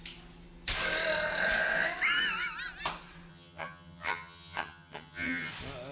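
A person's long, loud burp starting about a second in and lasting about two seconds, rough at first, then with a wavering pitch near its end.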